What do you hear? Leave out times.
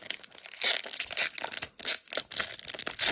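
Foil wrapper of a Pokémon booster pack crinkling and tearing as it is ripped open and the cards are pulled out.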